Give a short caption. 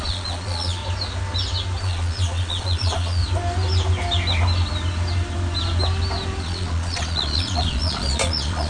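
Chickens: a continuous run of short, high, rapid cheeps with a few low clucks, over a steady low hum.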